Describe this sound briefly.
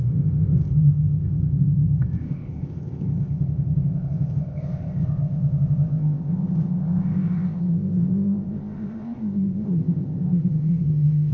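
Renault Clio 2 RS 172's 2.0-litre four-cylinder engine at full throttle on track, heard from inside the cabin: revs climb and drop back at each upshift.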